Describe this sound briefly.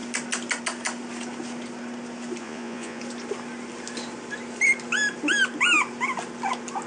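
Three-week-old puppies whimpering and yipping in short, scattered squeaks as they play, over a steady low hum.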